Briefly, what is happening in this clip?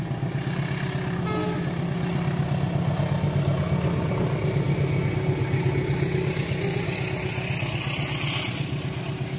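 A diesel-hauled passenger train passing at speed, its locomotive running and the coaches' wheels clattering over the rails.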